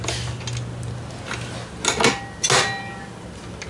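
A couple of light clicks, then one sharp metallic clack with a short ring, a little under three seconds in, as a monitor stand's neck and its metal mounting plate are handled against the plastic back of the monitor.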